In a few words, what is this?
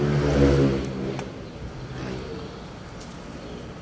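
vehicle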